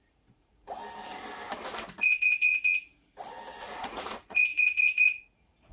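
Xprinter thermal receipt printer printing a receipt with a rasping whirr, then its buzzer giving four quick high beeps. The same print and four beeps come again about a second later.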